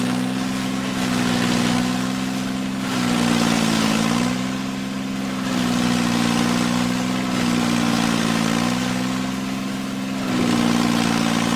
Sound effects > Other mechanisms, engines, machines
Diesel stump grinder in action on 4" to 12" stumps. For all you stump grinder fans, it's a Carlton 4400-4 Turbo Diesel. Rode NTG-3 into an SD Mixpre6.
arborist, landscape, stump, grinder, forestry, stump-grinder